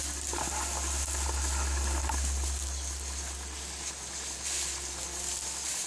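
Night insects chirring in a steady high-pitched haze over a low steady rumble, with a few faint clicks and rustles.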